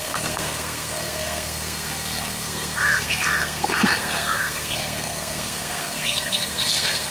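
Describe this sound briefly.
Several wild birds calling.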